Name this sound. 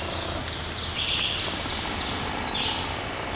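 bird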